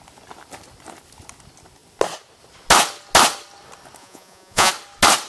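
Ruger SR9 9mm pistol firing two double-taps, the shots in each pair about half a second apart, with about a second and a half between the pairs. A quieter sharp crack comes just before the first pair.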